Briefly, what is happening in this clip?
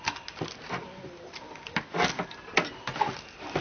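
Irregular clicks and knocks of a replacement flyback transformer being pressed into place on a CRT TV's circuit board, its pins being worked into the board's holes.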